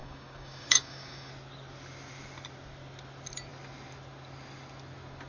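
Metal hand wrenches being handled and knocked together: one sharp clink about a second in, then a few lighter clicks, over a steady low hum.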